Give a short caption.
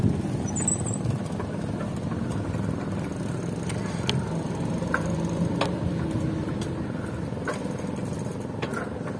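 Motor vehicle and road noise, with scattered clicks and rattles.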